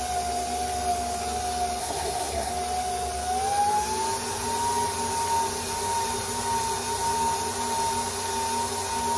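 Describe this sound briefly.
KitchenAid bowl-lift stand mixer running with a steady motor whine as its dough hook kneads stiff pan dulce dough.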